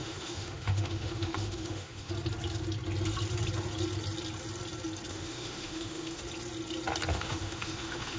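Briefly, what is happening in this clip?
Kitchen faucet running steadily into the sink as raw steak is rinsed under the stream, with occasional small clicks from handling the meat and its plastic packaging.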